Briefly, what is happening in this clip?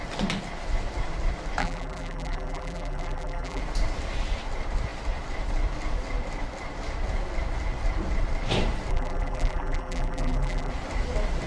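A steady mechanical hum and rumble runs underneath, with scattered light clicks and rustles from handling paper petals and a glue tube.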